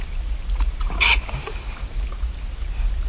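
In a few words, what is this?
canoe paddle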